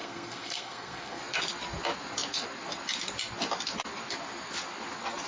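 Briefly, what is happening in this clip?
Irregular sharp clicks and light metal taps from hand tools working on an electric water pump motor's end cap and shaft.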